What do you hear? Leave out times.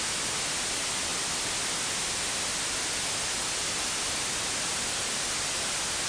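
Loud, steady static hiss, even and unchanging, strongest in the highs.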